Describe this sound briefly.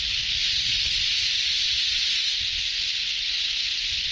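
A huge flock of small birds calling all at once, merging into a steady, dense wash of high-pitched noise, with low rumbles of wind on the microphone now and then.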